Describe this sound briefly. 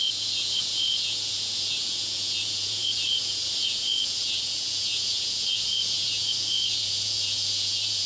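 Crickets chirping at night.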